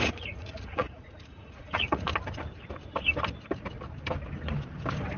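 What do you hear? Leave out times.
Scattered sharp clicks and taps as boiled potatoes are cut with a small knife over a steel plate.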